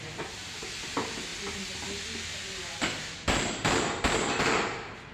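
Hammer blows: a few scattered knocks, then from about halfway a steady run of sharp strikes, roughly two to three a second.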